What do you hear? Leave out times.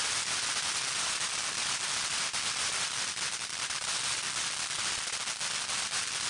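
Cutting Edge Fireworks ground fountain spraying sparks: a continuous hissing spray thick with rapid crackles.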